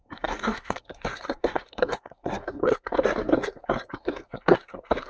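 Muddy water sloshing and splashing in a rapid, irregular run as a mesh sieve full of bottom silt is shaken in an ice hole, washing the mud out to leave the bloodworms.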